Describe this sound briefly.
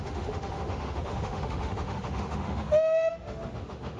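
Narrow-gauge steam locomotive running close by.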